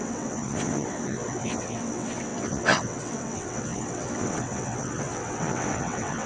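Steady high-pitched insect trill, with a few light knocks from an AC compressor being handled and turned over on a table. The clearest knock comes about two and a half seconds in.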